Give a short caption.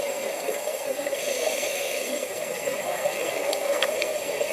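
Underwater sound picked up inside a camera housing: a steady muffled water rush.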